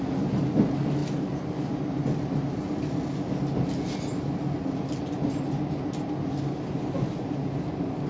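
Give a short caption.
Inside a KiHa 54 diesel railcar under way: a steady diesel engine drone with the wheels clicking over rail joints.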